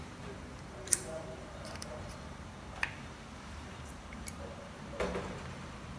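A handful of light clicks and taps of small metal mounting screws and a screwdriver being picked up and set down on a tabletop, the sharpest about half a second in.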